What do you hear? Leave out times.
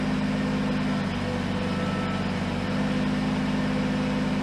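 Kubota BX23s compact tractor's three-cylinder diesel running steadily.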